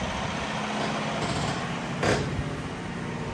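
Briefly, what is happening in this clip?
Caterpillar hydraulic crawler excavator running its diesel engine while the boom and bucket work and the upper house slews round. There is a steady engine drone.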